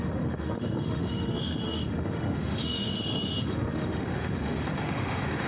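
Wind buffeting the microphone and road noise from a vehicle moving along a highway, as a loud steady rumble. Two high, steady beeps sound, one about half a second in and a shorter one about two and a half seconds in, and a hiss swells near the end.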